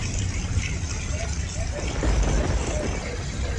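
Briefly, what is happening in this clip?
Motorbike engines running through a flooded street, over a steady wash of rain and running water.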